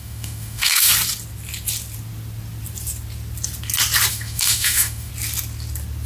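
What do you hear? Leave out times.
Foam-bead slime being stretched and squeezed by hand, crunching and crackling as the beads pop.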